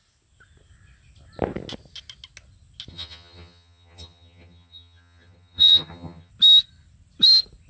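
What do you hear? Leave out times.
Grey francolin calling: a few single sharp notes.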